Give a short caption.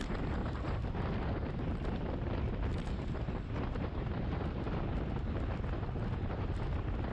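Heavy wind buffeting on the microphone of a road bike racing at about 22 to 27 mph, steady and rumbling, mixed with tyre and road noise and scattered light clicks.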